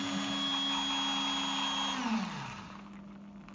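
Coffee vending machine's motor whirring steadily for about three seconds, then winding down with falling pitch; a quieter steady hum carries on as coffee runs into the mug.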